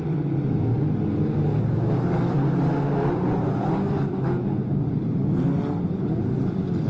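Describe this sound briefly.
Several stock-car engines running hard together, their revs rising and falling as the cars race.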